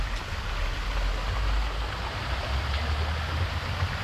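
Steady rushing and splashing of water in an artificial pond's water feature, with a low rumble underneath.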